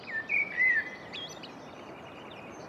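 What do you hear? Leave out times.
Rural ambience: a steady soft hiss with several birds chirping and calling over it.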